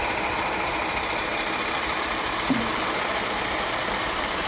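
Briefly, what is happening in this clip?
Garbage truck engine running steadily.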